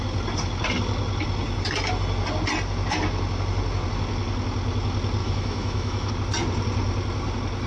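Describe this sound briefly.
Heavy diesel engine running steadily, with scattered sharp knocks and clanks.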